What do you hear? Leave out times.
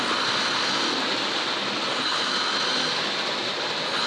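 Several model trains running on their layout's track: a steady whirring running noise of small electric motors and wheels on rail.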